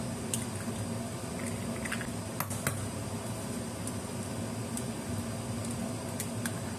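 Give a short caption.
Eggs being cracked into a ceramic bowl by hands in plastic gloves.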